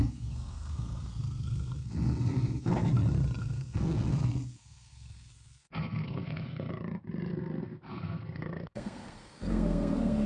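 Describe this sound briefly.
A big cat roaring and growling, a series of loud, deep calls one after another, broken by short gaps.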